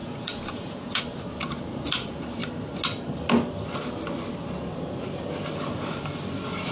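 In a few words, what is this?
hand planer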